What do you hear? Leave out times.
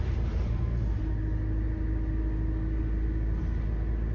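A bus's engine and road noise heard from inside the passenger saloon while it drives.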